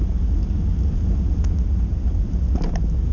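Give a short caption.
Wind buffeting the microphone of a camera on a bicycle riding through a snowstorm.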